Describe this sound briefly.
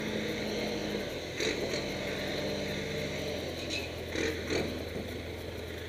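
John Deere 310D backhoe's diesel engine running as the machine drives across a dirt lot, its pitch stepping up and down and the sound fading as it moves off. A few brief sharp clicks are heard over it.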